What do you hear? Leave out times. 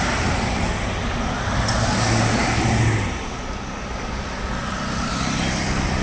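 A slow column of hearses driving past close by, one after another: a steady hum of engines and tyres on the road that swells as each car passes.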